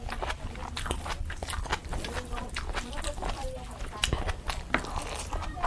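Close-miked eating sounds of a man eating curry and rice by hand: wet chewing and irregular lip-smacking clicks, with the soft squelch of fingers working the food.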